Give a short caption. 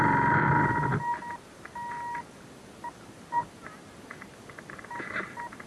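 Radio-controlled boat's electric motor whine, a high steady tone.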